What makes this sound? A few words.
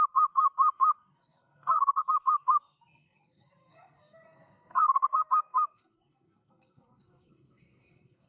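zebra dove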